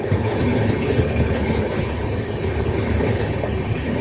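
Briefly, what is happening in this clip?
Passenger train coaches running past on the adjacent track: a steady rumble of steel wheels on rail.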